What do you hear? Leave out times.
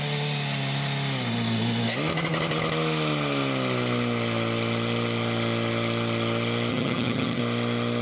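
Portable fire pump's engine running hard at high revs.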